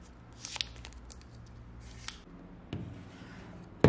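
Hands handling an Apple Pencil and the iPad box packaging: a few light clicks, a short rustle, then a soft swish. A loud sharp knock comes a little after four seconds.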